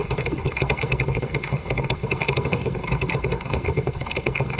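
A small tactile pushbutton on a circuit board is pressed over and over in quick succession, giving a fast run of faint clicks. Each press steps up a seven-segment counter.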